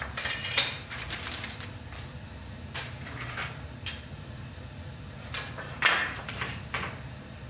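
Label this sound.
plastic parts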